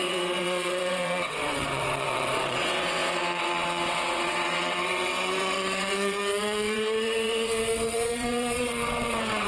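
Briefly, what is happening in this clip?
Racing minibike engine heard on board at high revs, its pitch falling sharply as the rider shuts off for corners and climbing back under acceleration, several times over.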